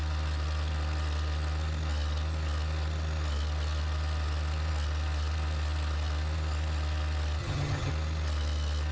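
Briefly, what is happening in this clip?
Farm loader tractor's diesel engine running steadily, heard from close by at the hood near the exhaust stack, while the tractor carries round hay bales on its front loader.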